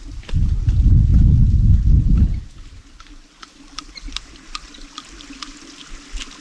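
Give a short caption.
Ice tool picks and crampon points striking water ice on a frozen waterfall: scattered sharp knocks and ticks at irregular intervals.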